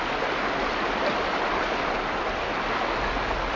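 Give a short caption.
Steady rushing water: an even hiss with no separate drops or splashes standing out.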